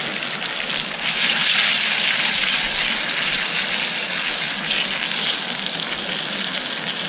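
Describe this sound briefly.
Pork sizzling in a frying pan on a small camping gas stove.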